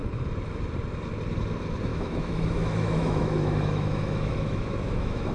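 Kawasaki Versys 650's parallel-twin engine running at a steady road speed, mixed with rushing wind and road noise on the bike-mounted microphone.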